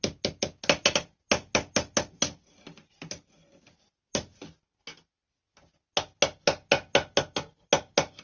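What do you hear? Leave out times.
Hand hammer striking red-hot steel on an anvil horn, forging a bar into a ring.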